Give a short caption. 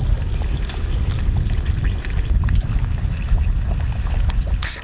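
Hot oil bubbling and sizzling in a small pot as breaded shrimp deep-fry, over a steady low rumble.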